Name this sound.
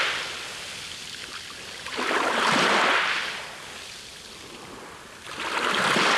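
ocean waves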